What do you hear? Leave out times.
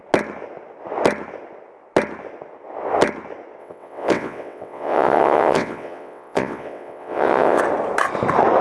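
Shots from an AR-15 carbine in .300 Blackout, fired one at a time at an uneven pace.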